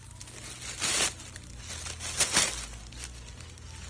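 White tissue paper crinkling in short bursts as a Shih Tzu pushes its head into it and plays with it. The loudest crinkles come about a second in and again around two and a half seconds.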